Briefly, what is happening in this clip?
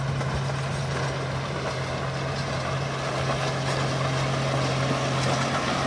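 Small Komatsu crawler bulldozer's diesel engine running steadily as it pushes soil and broken rock, with a steady low hum under a rough noisy clatter.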